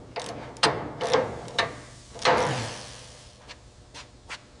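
A wrench knocking and clanking against the steel running-board bracket of a car: five sharp strikes in the first three seconds, then a few lighter taps.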